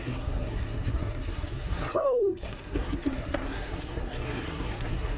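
Wind buffeting the microphone and the rumble and rattle of a mountain bike rolling down a dirt singletrack. About two seconds in there is one short falling call.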